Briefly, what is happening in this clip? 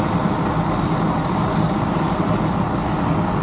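Propane burner of a KK8 gas-fired melting kiln running steadily, an even rushing noise that does not change.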